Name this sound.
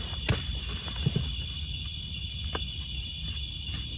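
campfire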